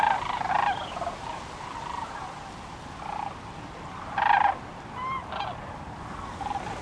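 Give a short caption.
A flock of geese honking.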